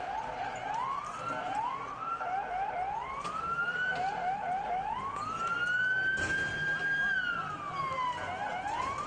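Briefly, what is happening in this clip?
Police vehicle siren wailing: its pitch climbs, holds high.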